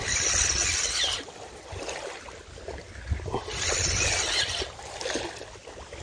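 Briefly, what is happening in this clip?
Small waves washing onto the shore.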